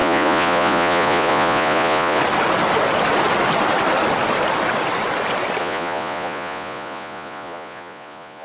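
Running, trickling water from a garden water feature, faint and steady, fading out over the last few seconds.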